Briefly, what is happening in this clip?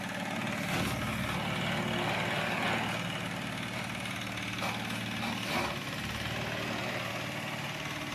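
Small diesel engine running steadily, driving a soil crusher as soil is fed through it. There are a few sharp knocks and scrapes scattered through as the soil is shovelled in.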